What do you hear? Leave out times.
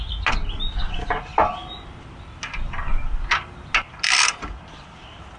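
Wrench and bolt hardware on a MetalCloak sway bar disconnect link clicking and clinking as the bolt is worked. It is an uneven run of short metallic clicks and scrapes.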